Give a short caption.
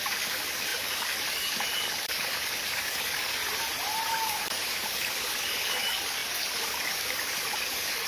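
Small, shallow forest stream running steadily over and between rocks, a continuous gentle trickling rush.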